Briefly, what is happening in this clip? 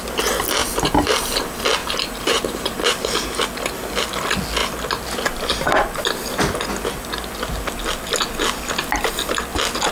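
Close-up mukbang chewing of grilled LA galbi beef short ribs and kimchi: many small wet clicks and smacks of the mouth.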